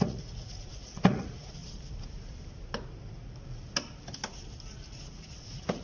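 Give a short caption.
Phillips screwdriver undoing the small screws of a Renault Logan's plastic air filter housing cover: scattered small clicks and taps of the metal tip and screws against the plastic.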